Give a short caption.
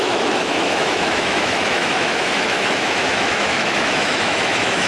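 Stadium crowd noise at a football match: a loud, steady din from the stands.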